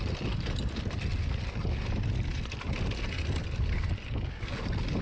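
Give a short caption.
Wind rumbling on an action camera's microphone as a hardtail mountain bike descends a rocky dirt trail, with constant rattling and knocking from the bike and its tyres over stones and roots.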